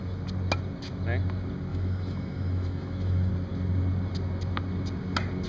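Tennis balls popping off a racquet and bouncing on a hard court during backhand practice: several short sharp pops, the loudest about five seconds in, over a steady low hum.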